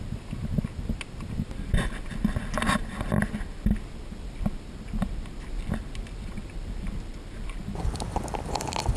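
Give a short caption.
Hiking footsteps crunching on loose shale rock, with scattered sharp clicks and knocks.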